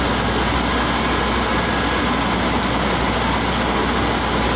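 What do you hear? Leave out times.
Diesel engine of a truck-mounted crane running steadily as it powers the lift, a continuous low rumble with a faint steady high tone over it.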